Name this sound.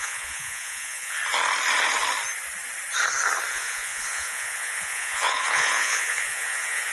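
snoring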